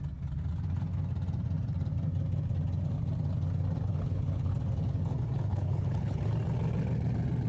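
Engine of a first-generation Chevrolet Camaro drag car running loud and low as the car rolls slowly past at close range, a little louder after the first second.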